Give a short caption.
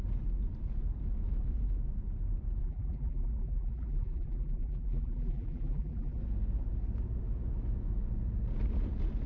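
Vehicle driving on a gravel road: a steady low rumble of engine and tyres on the loose surface.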